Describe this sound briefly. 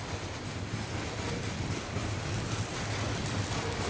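Mixed freight train's cars rolling past: a steady, continuous running noise of steel wheels on rail, heaviest in the low end.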